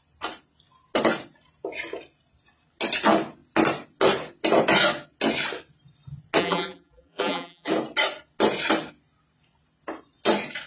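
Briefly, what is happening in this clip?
A spatula scraping and clanking against a metal kadai as chicken and vegetables are stirred. It comes as irregular bursts of short strokes with brief pauses between them.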